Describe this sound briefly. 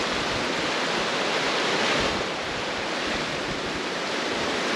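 Lake waves washing onto the shore in a steady wash of noise that swells and eases, with wind blowing across the microphone.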